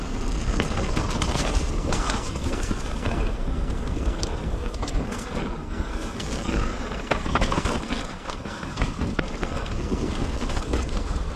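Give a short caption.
Merida One-Sixty full-suspension mountain bike descending a dirt trail: knobbly tyres rolling over dirt, leaves and stones, with frequent rattles and knocks from the bike over roots and rocks. Wind rumbles steadily on the chest-mounted microphone.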